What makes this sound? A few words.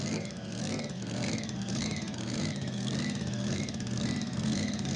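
tractor engine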